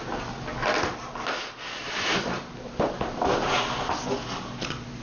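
Packaging being handled: irregular rustling and crinkling of plastic wrap and cardboard, with scattered sharp clicks and knocks.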